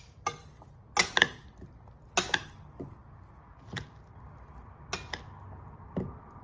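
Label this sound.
spoon and bowl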